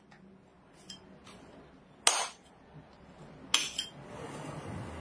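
Hammer striking a flat steel chisel driven down into the cells of an old lead-acid battery, giving sharp metallic clinks: a blow right at the start, a loud one a little past the middle, and a quick double blow soon after, with light taps between.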